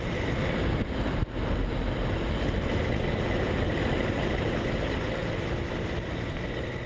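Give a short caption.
Car driving along a road, heard from a camera mounted low outside beside a front wheel.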